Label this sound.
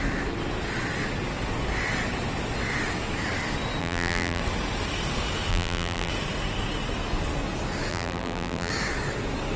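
street traffic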